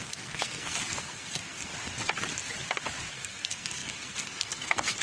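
Footsteps pushing through forest undergrowth: dry leaves crunching and twigs snapping in scattered sharp cracks, over a steady hiss.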